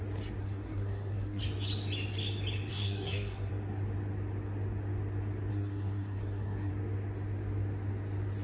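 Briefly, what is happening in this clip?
Steady low electrical hum.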